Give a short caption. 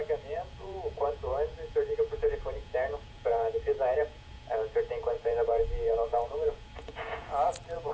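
An air traffic controller's voice over aviation radio, thin and tinny, speaking in several short phrases with pauses. The controller is reading out a phone number for the pilot to call air defence.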